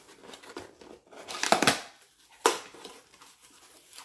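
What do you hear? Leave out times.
A cardboard mailing box being opened by hand: packing tape tearing and cardboard and packing rustling in several short bursts with quiet pauses between.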